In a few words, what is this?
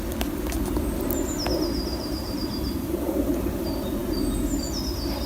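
sand bees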